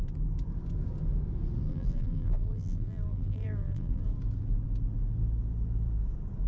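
Dodge Charger Scat Pack's 392 (6.4-litre) HEMI V8 running at low speed in traffic, heard from inside the cabin as a steady low drone. A faint voice comes through in the middle.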